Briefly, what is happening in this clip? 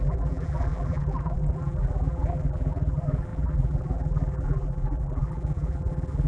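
Motor scooter engines running close by as scooters push slowly through a crowded street market, a steady low rumble under the mixed chatter of vendors and shoppers.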